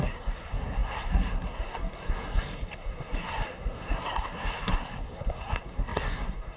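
Kayak paddle strokes: the blades dipping and splashing in calm water every second or so, over a low wind rumble on the camera microphone.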